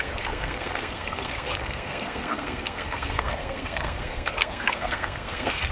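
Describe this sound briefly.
Shallow rocky stream babbling and trickling over stones, slowly growing quieter.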